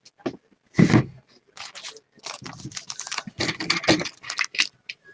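Foil wrapper of a trading-card pack crinkling and tearing as it is opened by hand, with a sharper knock about a second in.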